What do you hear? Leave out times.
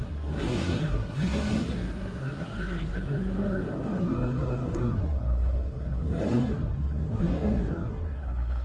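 Engine of a small car-shaped speedboat running fast across the sea.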